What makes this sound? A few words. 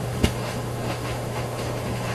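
aquarium pump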